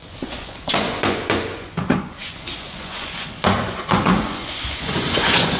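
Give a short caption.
Hand tools working the bolts of a billet Subaru EJ engine case as it is opened: a ratchet clicking and steel sockets and bolts clinking against the metal case, some clinks ringing briefly.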